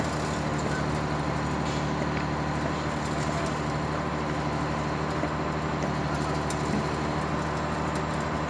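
Concrete pump's diesel engine running steadily at a constant pitch, with a faint knock about six and a half seconds in.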